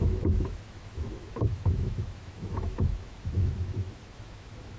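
Several hollow knocks and thuds on a plastic kayak as the paddler moves about in it, spread irregularly over a few seconds.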